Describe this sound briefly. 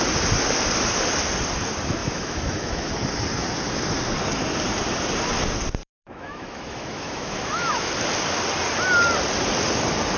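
Shallow ocean surf washing and swirling around the legs, with wind buffeting the microphone.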